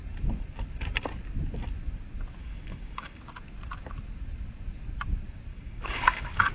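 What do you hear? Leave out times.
Wind buffeting the microphone with a steady low rumble and a few faint clicks.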